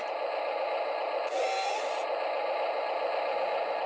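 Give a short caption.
Small electric motors and gearboxes of a Huina RC wheel loader whirring in repeated short, irregular runs as it drives and works its bucket, over a continuous background noise.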